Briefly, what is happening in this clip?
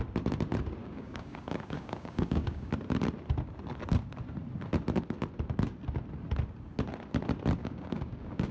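Fireworks display: aerial shells bursting one after another in a dense, unbroken run of bangs.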